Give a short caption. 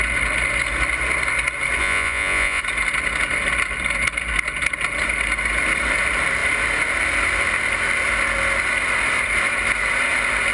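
Dirt-track race car's engine running hard, heard from inside the cockpit as a loud, steady din of engine and wind noise.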